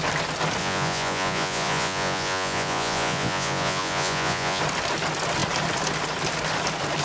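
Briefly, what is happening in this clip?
Steady rain, with water running off the roof and dripping.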